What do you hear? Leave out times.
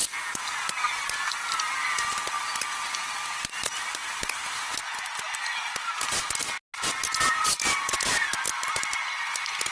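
Vinyl wrap film being worked by hand onto a truck door: irregular sharp clicks and crackles over a steady hiss.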